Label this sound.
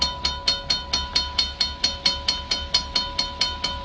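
crossing bell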